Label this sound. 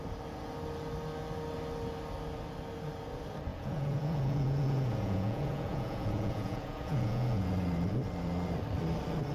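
air blow gun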